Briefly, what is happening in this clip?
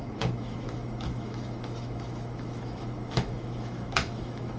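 Baseball cards being flipped one at a time through a stack in gloved hands.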